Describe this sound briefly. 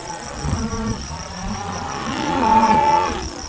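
Herd of Angus cattle mooing, many overlapping calls of different pitches, some long and drawn out, rising and falling over one another.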